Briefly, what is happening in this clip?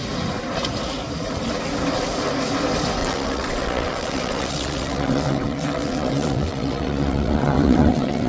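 Motorboats running past at speed, the steady drone of their engines over the rush of the hulls and spray through choppy water.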